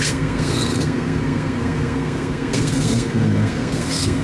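Steady low machinery hum with a couple of sharp metallic knocks and a few short hissing bursts, typical of a ship's machinery space.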